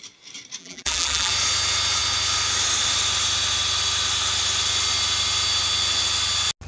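Handheld electric power tool cutting wood, running steadily at full speed. It starts suddenly about half a second in and cuts off abruptly near the end. Before it come a few soft clicks.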